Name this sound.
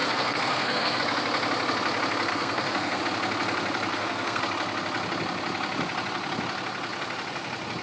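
truck engine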